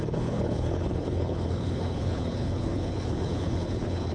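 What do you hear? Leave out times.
Holden Commodore V6 (the 3.8-litre Buick V6), converted to run on methanol, running at a fairly steady speed as it drives a wingless sprint car across dirt, heard from the car's own cockpit.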